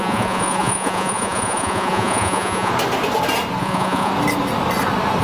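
Steady city street traffic noise, with a faint high whine a second or two in and a few short clinks about three and four and a half seconds in.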